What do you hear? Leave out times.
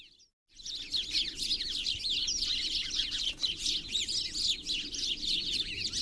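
A dense chorus of many small birds chirping and twittering, with a faint low background hum beneath.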